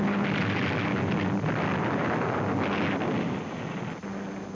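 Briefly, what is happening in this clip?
Film-soundtrack anti-aircraft fire: a dense, continuous rumble of flak bursts with a couple of sharper blasts, over a steady low hum.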